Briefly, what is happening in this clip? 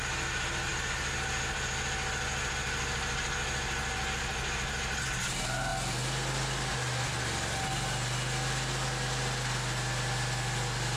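Gasoline engine of a portable bandsaw sawmill starting up and running steadily.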